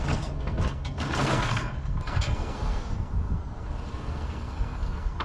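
A miter saw on its carriage sliding along the metal rails of a gutter-machine-mounted miter saw stand, a rough rolling scrape with the loudest pass about one and a half seconds in. The slide runs much better since washers were added to space its mounting hardware.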